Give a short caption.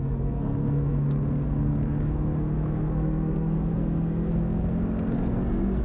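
A car's engine under hard load, heard from inside the cabin during a fast track lap, running with a steady drone over tyre and road noise as the car accelerates.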